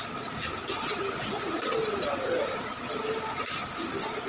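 Tailor's scissors cutting through fabric, giving a few sparse, sharp snips spread across a few seconds.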